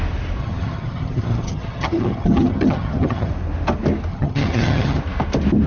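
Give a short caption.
Irregular clicks, knocks and rustles of plastic interior trim and wiring being handled and pulled loose around a car's centre console, over a low steady rumble.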